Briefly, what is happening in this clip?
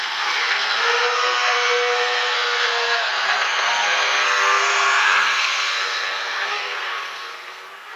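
Snowmobile engine revving and pulling away through deep snow, its pitch rising and falling with the throttle.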